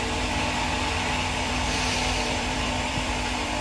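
Small electric fan running with a steady whir and a faint steady hum.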